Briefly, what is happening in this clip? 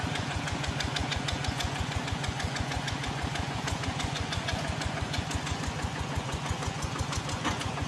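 Single-cylinder diesel engine of a Kubota ZT155 two-wheel walking tractor chugging steadily under way with a fast, even beat of firing pulses.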